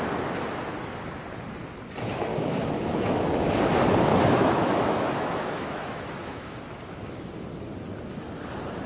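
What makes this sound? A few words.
ambient noise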